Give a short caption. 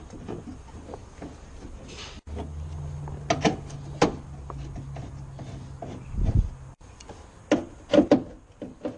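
Ratchet wrench with a 10 mm socket clicking in quick even runs as bolts are worked on a car door's inner steel panel, with scattered knocks and taps of tools and hands against the door.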